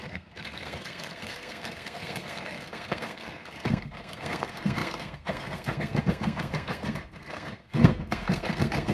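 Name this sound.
plastic bag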